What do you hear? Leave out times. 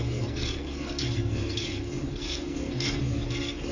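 Pedal-powered hacksaw running: a bicycle chain drives a cam that pushes the blade back and forth, each stroke rasping through the pole with a clattering of the metal linkage and frame.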